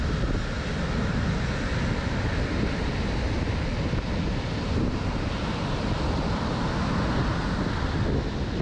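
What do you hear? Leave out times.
Surf breaking offshore and washing up a sandy beach in a continuous, steady rush, with wind buffeting the microphone and adding a deep rumble.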